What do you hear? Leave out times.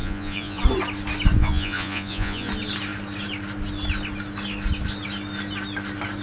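Chickens clucking and chirping, with many short falling chirps that run without a break over a steady low hum. A few soft knocks are heard now and then.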